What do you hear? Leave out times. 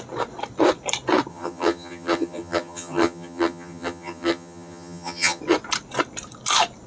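Close-up mouth sounds of a person eating spicy squid balado with rice and raw side vegetables: steady wet chewing and lip smacks.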